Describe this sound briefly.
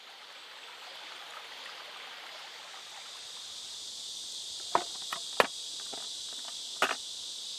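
Steady, high insect chorus.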